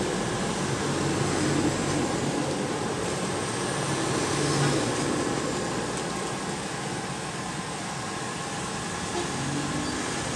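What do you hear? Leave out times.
Road traffic passing close by on a highway: a heavy truck and motor tricycles driving past, engines running and tyres on the road, swelling and fading as each goes by.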